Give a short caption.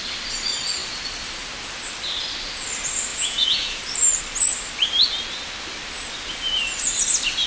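Small birds chirping and trilling, many short calls overlapping throughout, over a faint steady background hiss.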